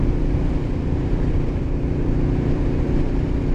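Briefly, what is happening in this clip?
Aprilia RSV4 1100 Factory's V4 engine holding steady revs at cruise in sixth gear, under heavy wind rush from riding at highway speed.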